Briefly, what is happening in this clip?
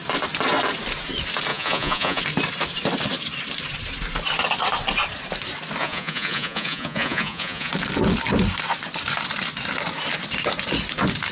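Water from a hose spattering and pattering onto wooden slats and bare earth, a dense steady crackle of small drops.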